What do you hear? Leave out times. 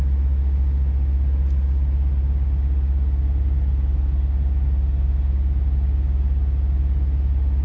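Scania truck's diesel engine pulling at steady revs up a snowy climb, heard from inside the cab as a loud, steady low drone.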